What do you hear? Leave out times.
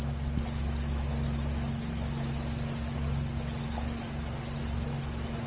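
Small electric boat under way: a steady low hum, with a low rumble that swells and fades.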